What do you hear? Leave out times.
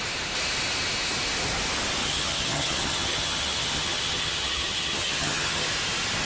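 Harsh noise wall: a loud, dense, unchanging mass of distorted static, with faint high whines that drift and waver above it.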